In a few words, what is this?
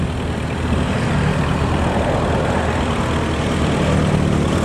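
boat engine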